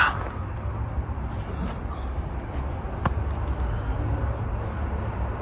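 Crickets chirping steadily over a low rumble, with a brief louder sound just after the start and a single sharp click about halfway through.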